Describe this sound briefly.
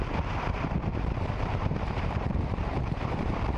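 Steady wind rush on the microphone mixed with a motorcycle's engine and tyre noise at highway cruising speed, heard from the bike itself; an even, unchanging noise heavy in the low end.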